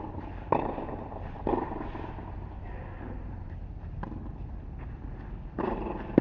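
Tennis ball struck by racket strings and bouncing on a hard court during a rally: several sharp pops, the loudest about half a second in, just under one and a half seconds in, and near the end.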